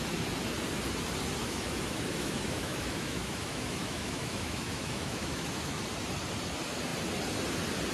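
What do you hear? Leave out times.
Steady rush of a fast river running over rocks and rapids, an even, unbroken water noise.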